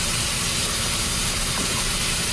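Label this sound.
water faucet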